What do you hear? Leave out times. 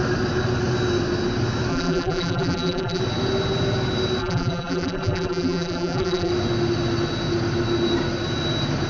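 Heavy diesel machinery running steadily at work, an excavator loading a truck.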